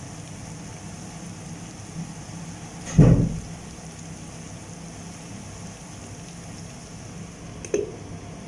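Sliced onions cooking in a pot with a faint steady hiss and low hum. A loud thump comes about three seconds in, and a lighter knock near the end as the glass lid of the pot is handled.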